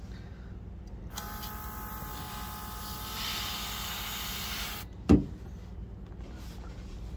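Autolock cordless airbrush running: its built-in compressor whines steadily while air and paint hiss from the nozzle for about four seconds, then it cuts off. A single sharp knock follows shortly after.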